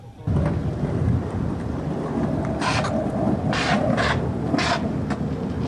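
Outdoor ambience with wind on the camcorder microphone, beginning about half a second in, with four short bursts of hiss a little after halfway.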